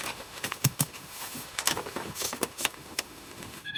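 Irregular light taps and clicks over a faint hiss, with a brief high, gliding call near the end.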